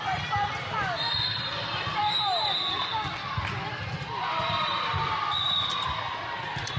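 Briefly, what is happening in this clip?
Volleyball game sounds in a reverberant gym: a ball bouncing and thudding, and sneakers squeaking on the hardwood court in short chirps, over steady spectator chatter.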